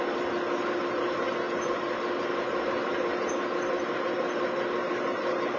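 Homemade pulsed electric motor on a converted riding lawnmower running steadily: an even hum with a few steady tones over a hiss.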